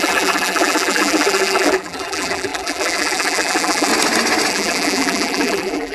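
Bowl gouge making a push cut across a wood bowl blank on a slowly turning lathe: a continuous rough cutting sound with a brief let-up about one and a half seconds in, dying away near the end. The lathe is at its lowest speed, too slow for the gouge's pace, so the gouge is pushed forward faster than the wood comes around and cuts grooves into the surface.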